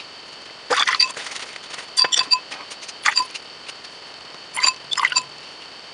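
A paintbrush tapping against a hard container, making light ringing clinks in four short clusters of a few taps each.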